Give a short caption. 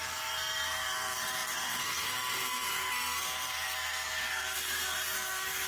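Remington Wetech PF7580 foil shaver running with a steady buzz as it is drawn over stubble on the jaw and neck, with scattered faint crackles.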